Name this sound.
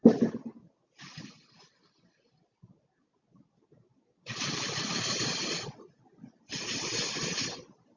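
breath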